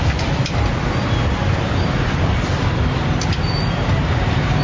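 Steady low rumble of street traffic under an even hiss, with a few faint sharp clicks.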